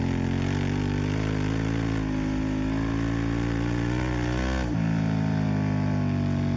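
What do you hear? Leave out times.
Honda Transalp XL750's parallel-twin engine under way, its revs climbing and falling several times.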